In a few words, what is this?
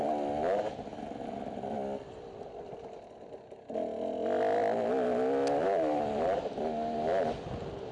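dirt bike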